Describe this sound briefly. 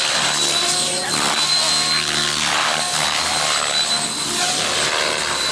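Radio-controlled 3D helicopter flying aerobatics: a steady high whine from its drive under the rush of the rotor blades, which swells and whooshes and glides up and down in pitch as the model flips and passes overhead.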